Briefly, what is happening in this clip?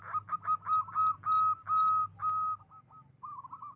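Zebra dove (perkutut) cooing.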